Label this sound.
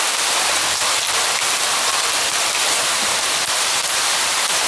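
rain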